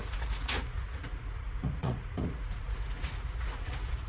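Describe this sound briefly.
Hard plastic PSA graded-card slab being handled and set down on a tabletop.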